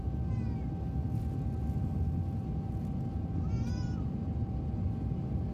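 Jet airliner cabin noise in flight: a loud, steady low rumble of the engines and airflow with a constant hum over it. Two short high-pitched cries rise and fall over the rumble, about half a second in and again about three and a half seconds in.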